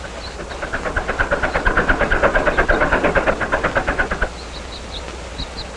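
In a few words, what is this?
machine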